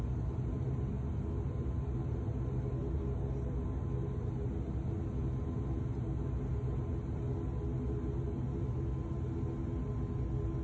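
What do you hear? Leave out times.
Turboprop airliner engines and propellers droning steadily, heard inside the cabin as the aircraft rolls along the runway after landing.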